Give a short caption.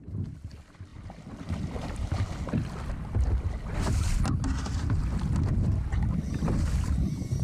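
Wind rumbling on the microphone of a camera mounted on a sea kayak, with water sloshing and splashing against the hull and paddle.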